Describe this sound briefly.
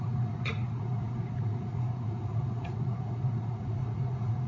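Colored pencil rubbing softly on drawing paper over a steady low hum of room noise.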